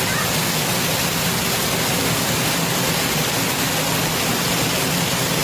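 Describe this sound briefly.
Heavy tropical downpour, a dense steady hiss of rain on vehicles and foliage.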